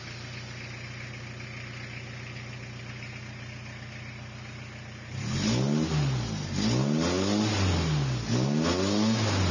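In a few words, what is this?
van engine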